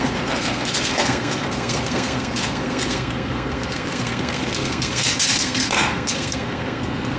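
A knife sawing through the crust of a freshly baked loaf of Italian herb bread: a series of short rasping strokes that grow loudest about five to five and a half seconds in.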